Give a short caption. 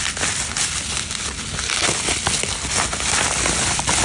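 Plastic bubble wrap crinkling and crackling as it is pulled off a boxed phone case by hand.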